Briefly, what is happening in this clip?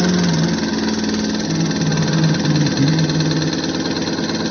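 A Mamod TE1A model steam engine with a single oscillating cylinder, converted to a portable engine, running steadily under steam with a rapid, even chuffing. It is driving model workshop line shafting by belt.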